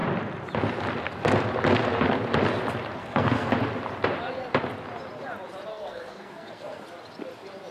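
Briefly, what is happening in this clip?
Daytime fireworks display.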